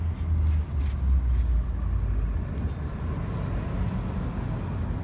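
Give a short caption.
Motor vehicle and street traffic noise.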